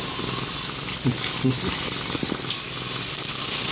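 A domestic cat purring faintly and steadily at close range. Two brief low sounds come a little over a second in.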